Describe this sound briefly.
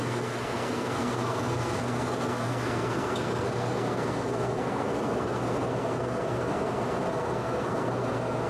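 CAF AS-14 metro train running through a tunnel: a steady, loud rumble of wheels on rail and running gear with a low hum underneath.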